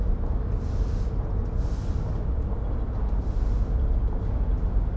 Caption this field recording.
Early morning, rather silent at this time, a street sweeper, some bicycles and women with heels. PCM-M10 internal microphones.